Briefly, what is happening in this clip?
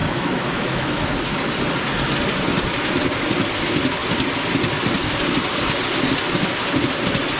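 Miniature railway train running along the track in a continuous run.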